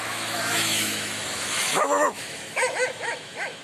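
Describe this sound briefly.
A car drives past.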